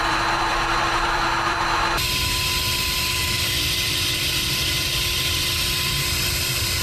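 Electric heat gun blowing steadily, with a low motor hum under the rush of air, heating heat-shrink tubing on a wire terminal. About one and a half seconds in its sound turns abruptly higher and hissier, and it stops suddenly near the end.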